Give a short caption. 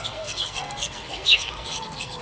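A foraging flock of California quail calling, with many short high chirps and soft low clucks throughout.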